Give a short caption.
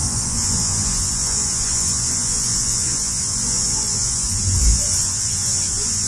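Steady high-pitched chorus of cicadas over a low steady rumble.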